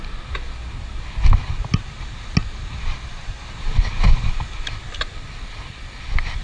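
Bicycle ride: wind rumbling on the microphone, with a handful of sharp knocks and rattles. The loudest knocks come about one and a half to four and a half seconds in.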